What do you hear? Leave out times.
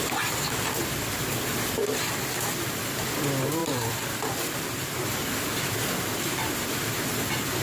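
A metal spoon stirring hot cocoa in a stainless steel saucepan, with scattered light clinks and scrapes against the pot as the cacao tablets are worked until they dissolve.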